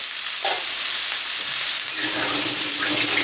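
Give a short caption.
Sliced negi (Japanese long onion) sizzling steadily in hot oil in a non-stick frying pan, stir-fried with wooden chopsticks that click and scrape against the pan many times.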